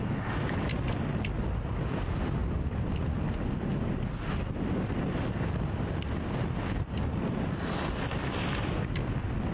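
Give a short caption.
Wind buffeting the microphone of an action camera on a skier going downhill: a loud, steady low rumble, with skis scraping over the snow and scattered light clicks.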